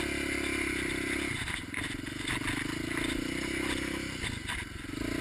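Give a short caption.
ATV (quad bike) engine being ridden hard over rough dirt.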